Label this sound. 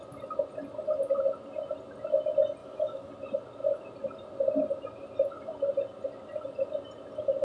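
water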